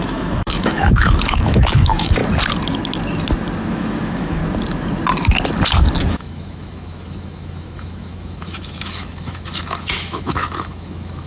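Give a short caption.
Slime being poked, pressed and squished, a run of short sticky clicks and pops.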